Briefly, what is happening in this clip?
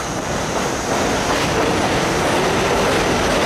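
R62A subway train pulling out of the station and running past, with steel wheels on rail.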